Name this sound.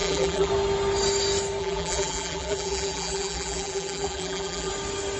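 CNC router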